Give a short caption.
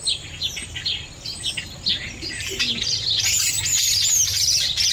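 Many small birds chirping in short, quick notes, with pigeons cooing in low repeated notes through the first two-thirds.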